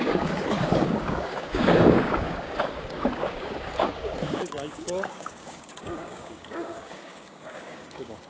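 Water rushing and splashing along a plastic kayak's hull as it runs a small riffle, loudest about two seconds in, then quieter lapping on flat water in the second half, with a few paddle splashes.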